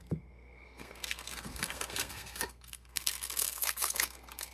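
Silver foil wrapper of a Topps baseball card pack crinkling and tearing as it is ripped open by hand, a dense run of crackles starting about a second in.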